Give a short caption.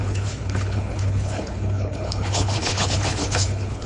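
Knife slicing and scraping through raw tuna flesh along the backbone during filleting: soft, irregular rubbing strokes, over a low steady hum.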